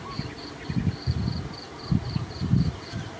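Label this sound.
cricket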